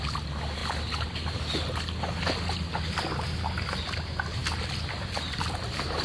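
Raindrops plinking irregularly into shallow floodwater on pavement, with a steady low rumble underneath.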